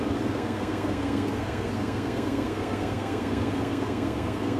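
Steady low hum with an even background hiss, holding constant throughout.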